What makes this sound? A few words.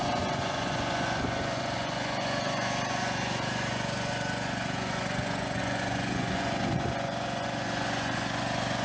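lawn mower engine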